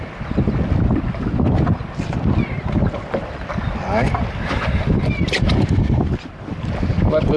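Wind buffeting the microphone in gusts, with brief bits of voices through it and a voice near the end.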